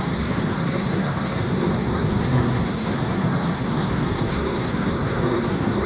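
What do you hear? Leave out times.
Bell 407 helicopter's turboshaft engine and main rotor running steadily on the ground, a steady high turbine whine over an even rumble.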